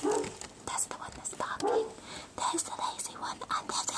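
Soft whispering close to the microphone, with two short dog barks about a second and a half apart and fainter yelps after them.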